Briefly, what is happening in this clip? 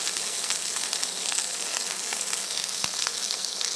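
Lamb rib chops searing in hot fat in a stainless steel frying pan over high heat: a steady sizzle with faint crackles.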